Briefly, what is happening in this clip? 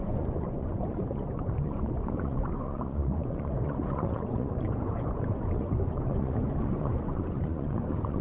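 Underwater ambient sound on a coral reef: a steady, muffled wash of moving water that swells and eases slowly, with a faint crackle above it.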